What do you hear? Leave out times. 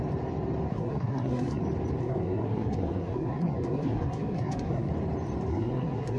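Steady engine and tyre noise of a vehicle driving along a highway, with a constant hum.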